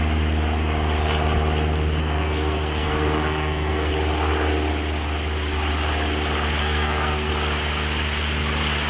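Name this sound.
engine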